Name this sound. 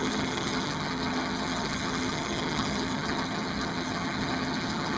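wood lathe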